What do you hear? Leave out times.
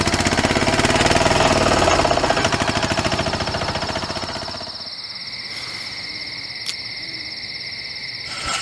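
Crickets chirping steadily in the night.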